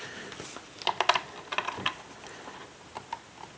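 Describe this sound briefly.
Scattered light clicks and taps of hands handling a plastic field monitor and plugging in its HDMI cable.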